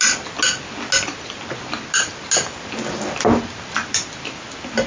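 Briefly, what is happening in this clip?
Metal spoon clinking and scraping against a bowl as food is stirred and scooped: about twenty sharp clinks at irregular intervals.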